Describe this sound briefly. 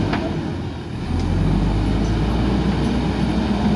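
JCB 3DX backhoe loader's diesel engine running steadily under load as the machine pushes and levels soil, with a few light knocks.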